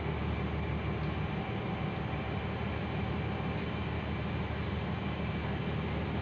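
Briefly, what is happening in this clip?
Steady low drone of a passenger ferry's engines, with an even rushing noise over it.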